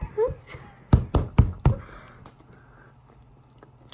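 Four sharp knocks or taps close to the microphone in quick succession a little over a second in, with a fainter knock near the end.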